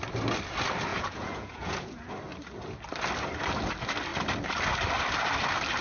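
Two white rhinoceroses sparring: their horns and heads knock together in irregular clacks and thuds as they shove each other.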